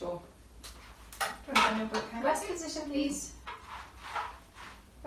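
Low, unclear talk with light clinks and knocks of small objects being handled.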